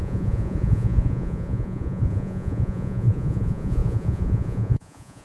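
Steady low road rumble inside a moving car's cabin, cutting off abruptly about five seconds in; a single sharp click follows near the end.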